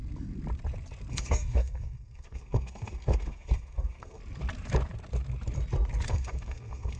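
Full-suspension mountain bike riding fast down a rocky dirt trail: tyres rumbling over dirt and stones with a constant low rumble, and many sharp clattering knocks as the bike hits rocks and roots, easing briefly about two seconds in.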